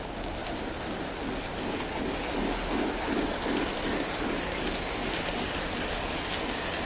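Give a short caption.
Model trains running on their track.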